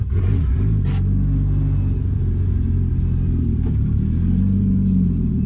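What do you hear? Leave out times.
Turbocharged Honda F20C (S2000) four-cylinder in a drift pickup running at low revs as the truck creeps along, its pitch rising and falling a little.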